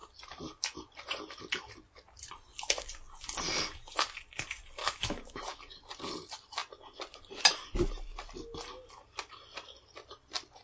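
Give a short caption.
Close-up eating sounds of a man biting and chewing meat off a chicken drumstick, with many short mouth clicks and smacks.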